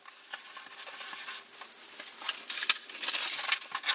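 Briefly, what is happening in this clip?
Paper tissue rubbing as the compass indicator's glass and dial parts are wiped clean, in several spells of scrubbing, with light clicks and taps from small parts being handled.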